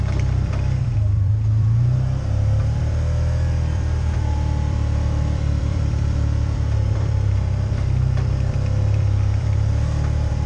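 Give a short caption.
Side-by-side UTV engine running steadily while driving.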